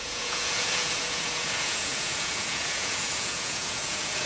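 A small electric angle grinder spins up and cuts through a thin metal strip. It makes a steady, hissing grind with a faint whine under it.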